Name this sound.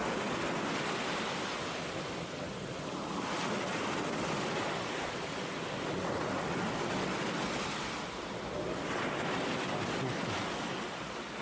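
ocean waves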